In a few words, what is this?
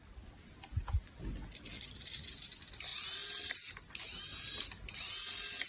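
camera motor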